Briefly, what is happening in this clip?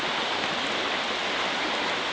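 A small river flowing steadily, with a few faint crackles from a campfire.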